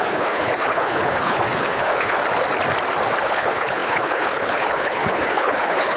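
Fast, shallow river rushing steadily over a rocky riffle: an even, unbroken sound of running water.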